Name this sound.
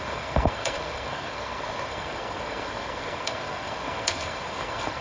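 clicks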